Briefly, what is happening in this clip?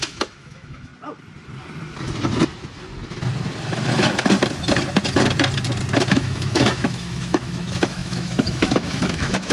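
Heavy earthmoving machinery working rubble: a diesel engine running with a steady low hum under a dense clatter of metallic clanks and knocks.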